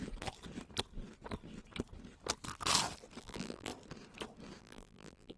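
Crunching and chewing sounds close to the microphone: irregular crackles and clicks, with two louder crunches, one at the start and one about two and a half seconds in.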